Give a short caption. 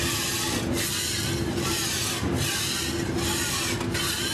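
A steady background hum.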